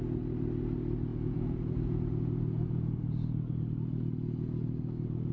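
Dodge Charger's engine idling steadily, a low even drone heard close to its exhaust.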